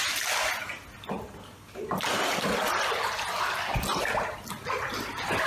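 Water splashing and sloshing around a swimming dog as it paddles, in uneven surges, with a sharper splash about two seconds in.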